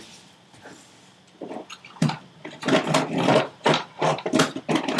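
A dog barking in short yaps, several a second, starting about two seconds in after a quiet stretch.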